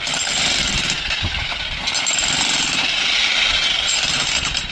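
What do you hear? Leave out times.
Jackhammer hammering rapidly in long runs.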